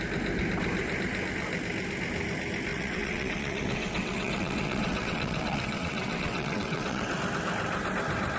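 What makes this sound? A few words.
engine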